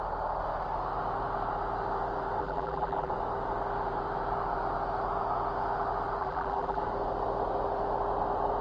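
Light aircraft's engine and propeller droning steadily in cruise, heard inside the cockpit, with a constant mid-pitched hum.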